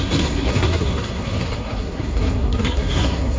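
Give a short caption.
Double-decker bus in motion, heard from inside on the upper deck: a steady low engine and road rumble with frequent rattles and clatter from the body and fittings.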